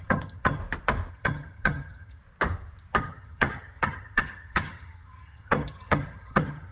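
Hammer blows on timber framing, struck in a quick steady run of about two to three a second, pausing briefly about five seconds in, then a few more blows before stopping near the end.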